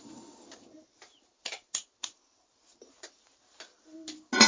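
Handling noises at a wood cooking fire: several sharp separate clicks and knocks, with a louder clatter about four and a half seconds in.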